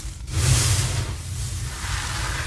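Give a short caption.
Dry, crumbly powder blocks crushed by hand.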